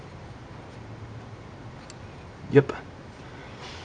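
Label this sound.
valve shim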